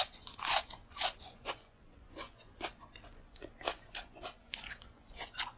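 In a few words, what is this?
chewing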